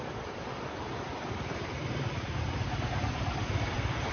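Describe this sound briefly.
The 24 hp single-cylinder diesel engine of a loaded three-wheeled công nông truck running as it drives, with tyre and road noise.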